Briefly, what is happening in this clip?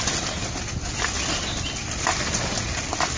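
A few separate sharp snaps and knocks with light rustling, from hands working the stem and dry leaves of a banana plant.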